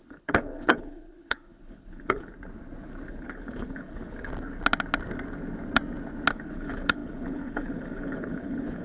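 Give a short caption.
Bicycle riding noise picked up by a camera mounted on the bike.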